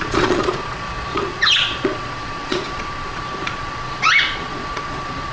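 Budgerigar giving two short upward-sweeping chirps, about one and a half seconds in and again near the end, with a few soft clicks and taps between them. A faint steady high tone runs underneath.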